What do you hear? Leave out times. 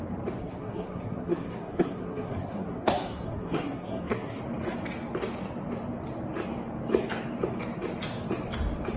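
Close-up eating sounds: wet chewing and crunching of raw vegetables and rice eaten by hand, with many small clicks as fingers pick and scrape rice on a stone plate.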